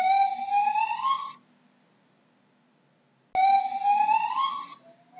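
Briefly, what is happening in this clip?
Gibbon calling.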